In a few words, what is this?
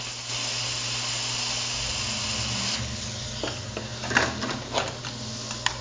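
hot air station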